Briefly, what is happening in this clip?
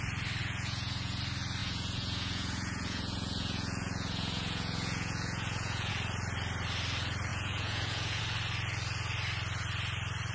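Pressure washer spraying concrete: a steady hiss of the water jet striking the slabs over a steady low hum.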